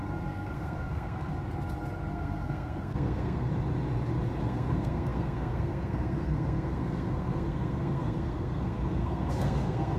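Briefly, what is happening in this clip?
Dubai Metro train running on its elevated track, heard from inside the carriage: a steady rumble of wheels and motors.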